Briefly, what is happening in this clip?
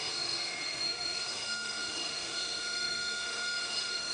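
McDonnell Douglas AV-8B Harrier II's Rolls-Royce Pegasus turbofan running on the ground: a steady jet whine of several high tones over a rush of noise.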